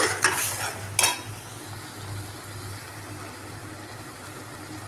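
Chicken curry simmering in an aluminium pot, a steady sizzling bubble over a low hum, while a metal spoon stirs it and knocks against the pot twice in the first second or so.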